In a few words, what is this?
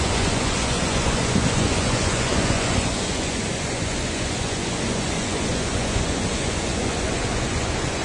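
waterfall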